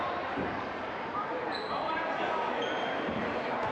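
A basketball bouncing on a hardwood gym court amid a steady hum of voices, with a few short high squeaks of sneakers on the floor.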